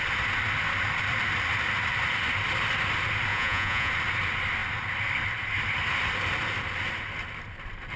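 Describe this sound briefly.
Steady wind noise over the microphone of a camera on a moving bicycle, with road noise from tyres rolling on cracked asphalt.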